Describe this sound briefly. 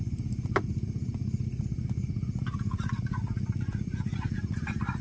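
A small engine running steadily with a low, even drone, with a few scattered clicks and light knocks on top.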